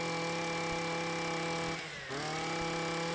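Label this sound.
brush cutter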